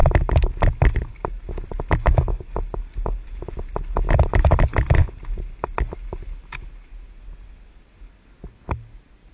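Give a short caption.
Mountain bike clattering and rattling as it rolls fast over a rough dirt downhill trail, with wind noise on the mounted camera.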